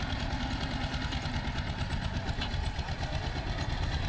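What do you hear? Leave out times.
Single-cylinder diesel engine of a two-wheel walking tractor running under load as it pulls a trailer of rice sacks, with a fast, even beat of firing pulses throughout.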